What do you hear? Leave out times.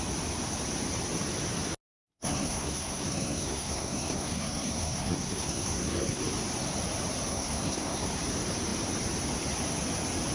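Hail and heavy rain coming down hard: a loud, dense, steady hiss of falling stones and water.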